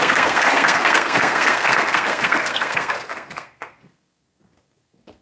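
Audience applauding: dense clapping for about four seconds that tapers off and stops.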